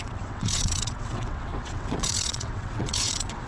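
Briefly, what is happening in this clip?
Hand socket ratchet clicking as a bolt on an LT1 V8's water pump is run down by hand.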